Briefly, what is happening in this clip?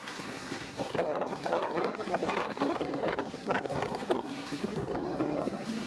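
Wind buffeting the microphone over small sea waves washing ashore.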